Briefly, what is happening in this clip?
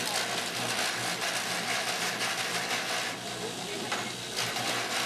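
A 70-year-old duplicating lathe carving a wooden clog from green wood.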